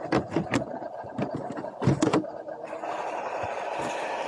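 Radio-controlled scale crawler heard from a camera on its own body: irregular knocks and clatter as it works over the trail, then, a little past halfway, a steady whirr of the electric motor and gears running.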